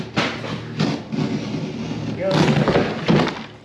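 Heavy corrugated cardboard shipping box being torn open by hand, ripping in two spells, the second one, past the middle, louder.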